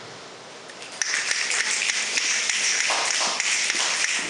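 Audience applauding mid-poem: a dense patter of claps starts about a second in and fades near the end.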